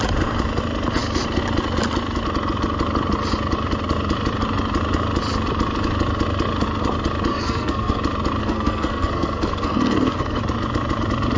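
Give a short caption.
300cc two-stroke enduro dirt bike engine running at low revs while creeping along a trail.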